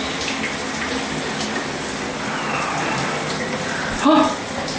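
Shower spray from a wall-mounted showerhead falling in a tiled shower stall: a steady hiss of running water. A short vocal sound from a small child cuts in a little over four seconds in.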